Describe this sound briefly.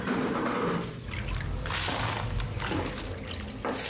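A pan of braised cutlassfish simmering on a gas burner.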